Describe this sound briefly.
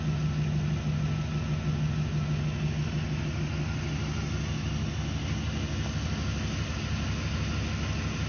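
2003 Dodge Ram 1500's 5.9-litre Magnum V8 running at a steady idle.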